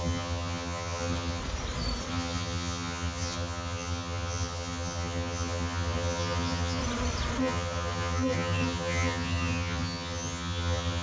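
Honeybees buzzing around a small swarm clustered at a hive box entrance as it is coaxed inside: a steady, faint hum that swells briefly twice about seven and a half seconds in.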